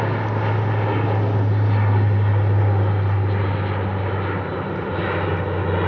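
Airbus A400M military transport's four turboprop engines and eight-bladed propellers running, a steady low drone with a stack of steady higher tones above it. The sound dips slightly about four and a half seconds in.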